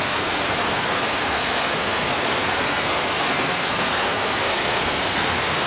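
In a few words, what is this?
waterfall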